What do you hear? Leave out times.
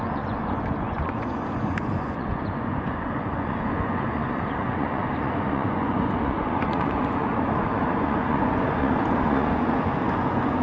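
Street traffic with a tram and a car approaching.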